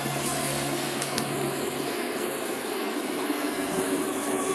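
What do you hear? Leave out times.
Komatsu hydraulic excavator's diesel engine running steadily, a droning hum under a steady hiss.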